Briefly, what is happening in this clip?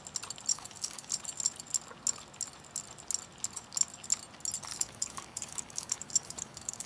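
Greyhound gnawing and crunching a raw turkey leg, with the metal tags on its collar jingling in quick, irregular clicks as its jaws work.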